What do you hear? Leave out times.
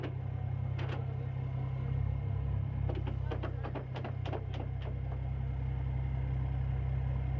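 Amphibious Combat Vehicle's diesel engine idling steadily.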